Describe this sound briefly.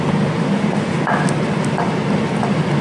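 A few light clicks of chopsticks against a ceramic bowl holding floured chicken drumsticks.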